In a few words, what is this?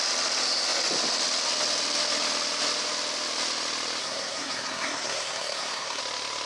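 tractor engine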